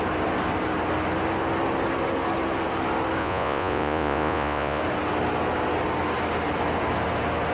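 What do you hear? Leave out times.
Paramotor engine and propeller running steadily in flight, its pitch wavering slightly up and down.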